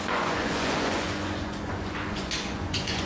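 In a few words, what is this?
clatter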